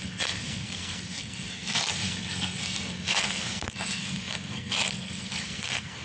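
Serrated hand sickle slicing through handfuls of grass: about five short rasping swishes, roughly one every second and a half, with one sharp click about three and a half seconds in, the loudest sound.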